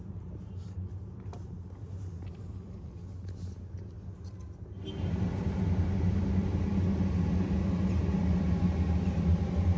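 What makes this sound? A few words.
rumble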